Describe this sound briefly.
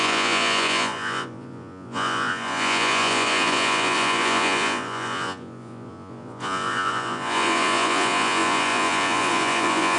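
Drill press running with a 1 3/8-inch Forstner bit boring into a wooden board. There are about seven loud spells of cutting with short quieter gaps between them, while the motor's steady hum carries through the gaps.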